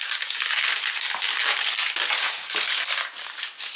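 Plastic mailing bag crinkling as it is cut open with scissors and handled: a dense run of short crackles, loudest a little over one and a half seconds in.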